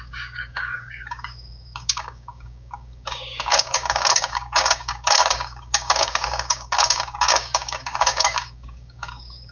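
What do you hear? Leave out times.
Plastic pieces of a Cube Extreme twisty puzzle clicking and clacking as it is turned quickly by hand. The turns come in three flurries with short pauses between.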